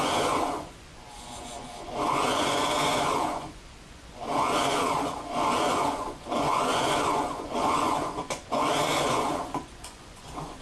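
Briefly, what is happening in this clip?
Upholstery sewing machine stitching marine fabric in short runs.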